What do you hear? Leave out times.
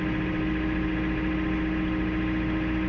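Farm tractor's engine running at a steady, unchanging speed while it pushes a disabled pickup truck along a gravel road.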